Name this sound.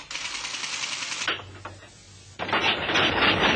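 aircraft engine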